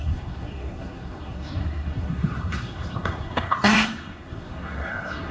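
Male Indian peafowl (peacock) giving one loud, brief scream about three and a half seconds in, with small birds chirping in the background.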